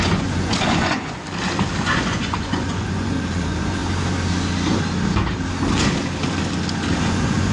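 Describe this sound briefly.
Caterpillar 336E hydraulic excavator's diesel engine running steadily while its sorting grab tears at a brick wall.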